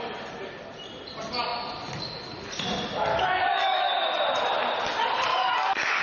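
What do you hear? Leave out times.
Volleyball match sounds in a sports hall: the ball is struck hard several times on serves, spikes and blocks, each a sharp slap.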